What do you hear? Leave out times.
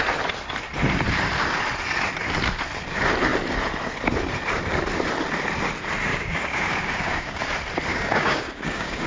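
Skis scraping and hissing steadily over chopped-up, lumpy spring snow during a downhill run, with wind rushing on the GoPro's microphone. Now and then a short knock as the skis hit clumps.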